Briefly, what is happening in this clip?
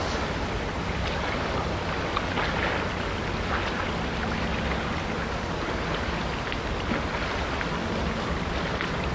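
Steady lough-shore ambience: small waves lapping at the water's edge with wind noise, and scattered faint ticks and splashes.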